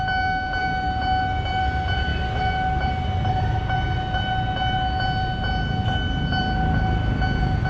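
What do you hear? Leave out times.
Railway level-crossing warning bell ringing in a fast, steady, pulsing rhythm, over the low rumble of motorcycle engines waiting at the crossing.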